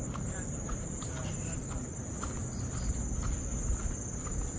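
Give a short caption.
Insects calling in one steady, high-pitched trill, with a low rumble underneath and a few faint short chirps.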